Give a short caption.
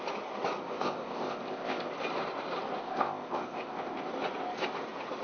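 Alstom Citadis low-floor tram running past close by and taking a curve, its wheels clicking over rail joints and points.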